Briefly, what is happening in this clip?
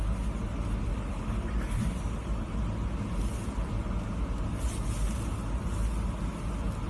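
Biological safety cabinet's blower running with a steady low rumble, with a few faint clicks and rustles from gloved hands handling a plastic sample tube.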